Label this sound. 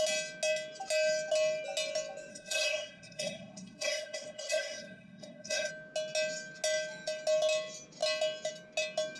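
cowbell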